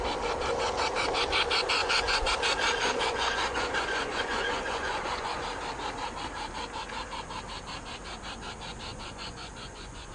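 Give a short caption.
LGB G-scale model freight train rolling on garden track: a steady rolling rumble with rapid, regular clicking of wheels over the rail joints, fading as the train moves away.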